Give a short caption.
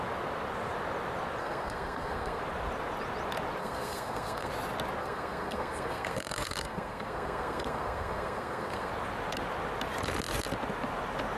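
Steady outdoor rushing noise.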